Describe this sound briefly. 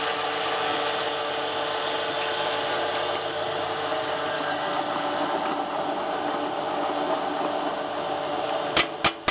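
Home-built flat-die pellet mill with a 160 mm die, driven by a 4 kW electric motor through a Zhiguli gear reducer, running steadily under load while it presses ground feed into pellets.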